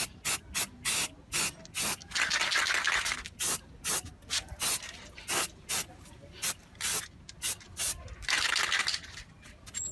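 Aerosol spray-paint can hissing in many short bursts, two or three a second, with two longer sprays about two seconds in and again about eight seconds in.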